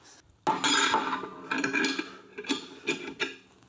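A sudden loud metallic crack with brief ringing, about a second in, as a hammer tap on a bolt-type case splitter makes the tightly press-fitted aluminium crankcase halves of an Aermacchi 350 engine let go. Several lighter knocks and rattles follow.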